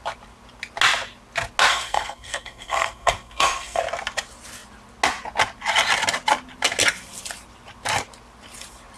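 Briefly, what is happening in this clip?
Plastic clips of a laptop's keyboard deck clicking and snapping loose as a sharp tool pries the top case along its edge: a long irregular run of sharp snaps.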